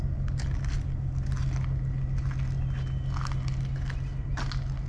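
Footsteps scuffing and crunching on a paved lane, a dozen or so irregular short clicks, over a steady low hum.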